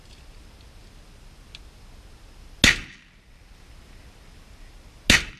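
Two shotgun shots about two and a half seconds apart, each a sharp crack with a short ringing tail.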